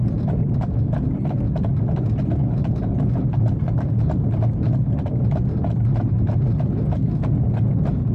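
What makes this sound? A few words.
horse hooves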